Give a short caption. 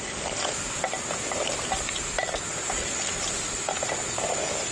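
A wooden spoon stirring chunks of lamb with mint and green-chilli paste in an earthenware handi. The spoon scrapes and knocks irregularly against the pot's sides.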